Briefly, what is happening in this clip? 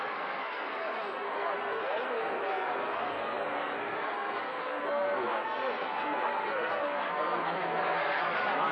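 CB radio receiving skip on channel 28: several distant stations' voices come through the receiver's speaker at once, overlapping and hard to make out, with steady whistling tones running under them.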